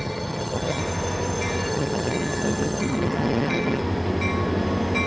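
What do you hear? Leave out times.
Diesel freight locomotive's horn sounding three chords for a grade crossing as the train approaches, with a crossing bell ringing steadily. After the last blast, the engine and the rumble of the train grow louder and stay loud as it draws close.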